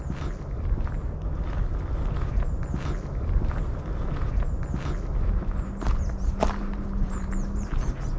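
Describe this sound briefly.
Footsteps of a person walking at a steady pace on a sandy road.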